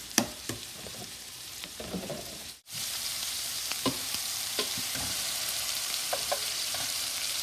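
Shrimp sizzling in butter in a skillet, a steady frying hiss with a few sharp clicks, the loudest early in. The sizzle cuts out briefly about two and a half seconds in and comes back louder.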